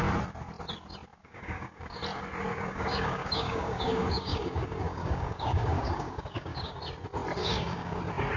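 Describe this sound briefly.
Birds chirping.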